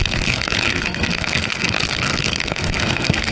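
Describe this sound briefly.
Heavy rain pelting the camera in a dense crackle over wind rush, with the Ducati Hypermotard's L-twin engine running underneath.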